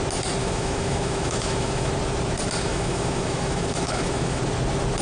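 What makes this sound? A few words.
computer mouse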